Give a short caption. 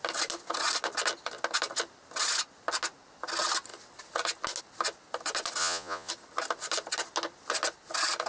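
Hand sanding.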